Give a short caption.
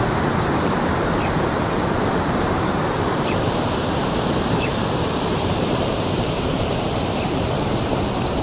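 Steady rushing of a river.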